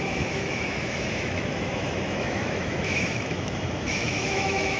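Motorcycle engine running steadily at low speed, a constant hum with a faint steady whine.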